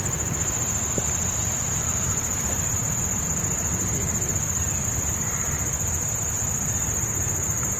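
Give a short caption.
A steady, high-pitched chorus of insects trilling without a break.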